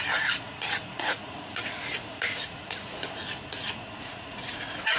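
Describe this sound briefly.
Metal spoon scraping and stirring a thick glutinous rice flour mixture in a small aluminium pot as it cooks, in quick rasping strokes.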